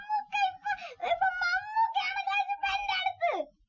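A young boy wailing in a high, drawn-out cry broken into short pulls. It drops steeply in pitch and cuts off just before the end.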